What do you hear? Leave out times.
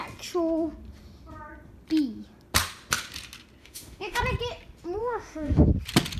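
A child's voice talking and vocalizing indistinctly, with pitch gliding up and down at times, and a few sharp clicks or knocks scattered between.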